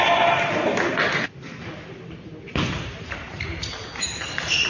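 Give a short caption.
Table tennis rallies in a reverberant sports hall.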